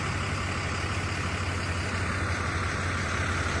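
Steady low mechanical hum, like an engine idling, running evenly throughout.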